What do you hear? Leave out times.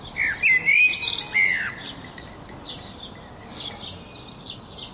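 Birds chirping and calling: many short chirps throughout.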